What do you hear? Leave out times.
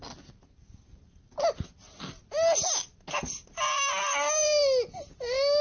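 Infant crying while being spoon-fed pureed peas.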